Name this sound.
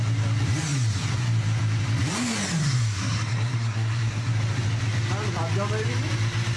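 motorcycle engine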